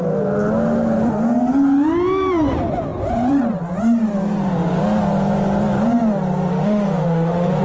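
An FPV quadcopter's brushless motors and propellers whining, heard up close from the onboard camera. The pitch rises and falls twice with throttle in the first three seconds, then settles into a steadier, lower whine with small wobbles.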